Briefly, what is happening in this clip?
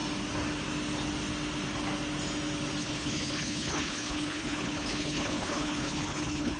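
Automatic melamine tableware edge-grinding machine running: a steady hum under continuous mechanical noise, with scattered sharp clicks and knocks.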